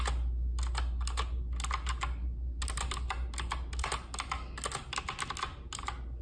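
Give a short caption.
Clicky blue-switch mechanical keyboard with round typewriter-style keycaps being typed on.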